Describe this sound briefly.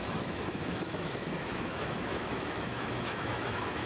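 Freight cars (gondolas, tank cars and covered hoppers) rolling steadily past. Their steel wheels rumble on the rails and click repeatedly over the rail joints.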